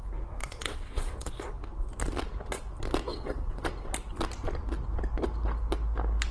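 A bite through the frozen chocolate shell of a chocolate-coated ice cream bar, cracking loudest right at the start, then chewing with many irregular crisp crackles as the shell breaks up.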